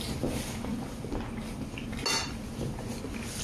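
A metal fork clinking and scraping against a dish during a meal, with one sharp, loud clink a little under two and a half seconds in.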